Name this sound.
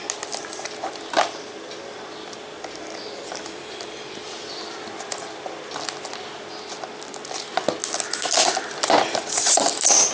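plastic wrap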